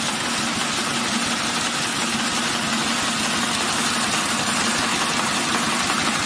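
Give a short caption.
Red envelope making machine running steadily.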